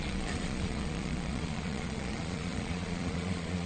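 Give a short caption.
Steady machine hum, a constant low drone over a noisy background.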